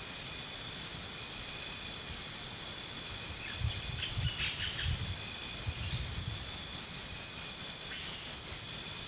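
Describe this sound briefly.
Insects calling.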